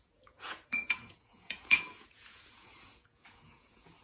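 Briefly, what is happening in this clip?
Spoon clinking against a soup bowl a few times.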